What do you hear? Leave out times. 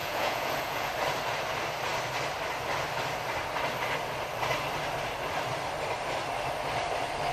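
Container wagons of a JR Freight train rolling past close by, wheels clacking over the rail joints in a quick run of beats.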